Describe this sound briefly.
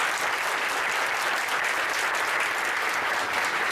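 Audience applauding.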